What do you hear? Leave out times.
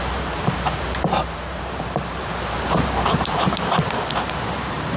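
Knife chopping vegetables on a cutting board.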